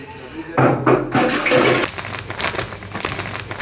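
Shower water spraying and splashing in a small tiled bathroom, a steady hiss of running water, with a few sharp sounds about a second in.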